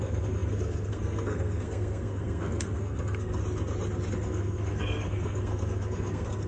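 Steady low hum from the Sematic elevator door drive during its self-learning (learn-travel) run, with a single faint click about two and a half seconds in.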